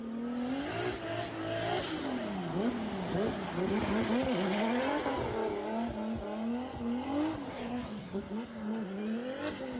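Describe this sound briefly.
Race car engine revving hard, its pitch swinging up and down again and again with throttle and gear changes.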